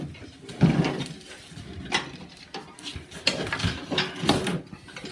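Steel rider mower deck being tipped up and stood on its edge: a run of clunks and knocks with scraping as it is moved, the loudest knock about half a second in.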